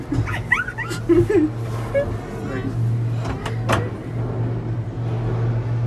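A small child making high, sliding whiny vocal sounds for the first second and a half, over a steady low hum inside a gondola cabin, with two sharp knocks about four seconds in.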